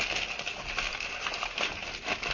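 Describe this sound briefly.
Aluminium foil crinkling and crackling as hands crumple and press it into a small bowl shape: a dense, steady stream of sharp crackles.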